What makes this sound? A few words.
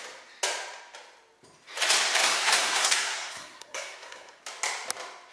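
gunfire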